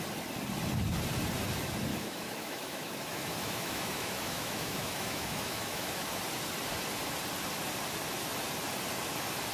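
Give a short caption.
Steady heavy rain hissing throughout.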